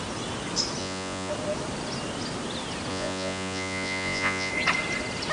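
Birds calling over a steady outdoor hiss: scattered short high chirps, some falling in pitch, and a thin whistle held for about a second and a half past the middle.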